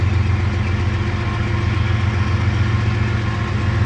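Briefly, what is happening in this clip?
Diesel locomotives of an approaching BNSF loaded coal train: a steady low engine drone that grows gradually louder.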